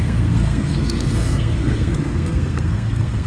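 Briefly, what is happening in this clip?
Steady outdoor background noise: a low rumble with a hiss over it.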